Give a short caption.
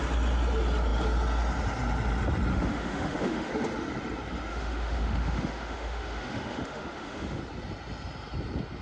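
ScotRail Class 156 diesel multiple unit, two units coupled, passing on departure with its underfloor diesel engines running and its wheels rumbling over the rails.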